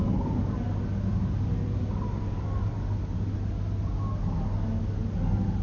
Hiddenseer Str., Berlin, Germany - Cranes pass overhead while a neighbour strums guitar
Migrating cranes regularly pass over the city of Berlin trumpeting as they fly in small groups. Maybe they are just flying around, maybe they have set off to Southern Spain. Formerly they would migrate south in October or November and return in late March. Now this sound can be heard almost any month of the year. Because the winters are so much warmer cranes have changed their habits and no longer make such long journeys. There is enough food in the fields in the regions around the city.
Deutschland, 17 October, 12:08